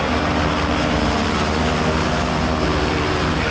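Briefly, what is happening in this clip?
Single-engine propeller plane running at idle on the ground, a loud steady drone of engine and propeller.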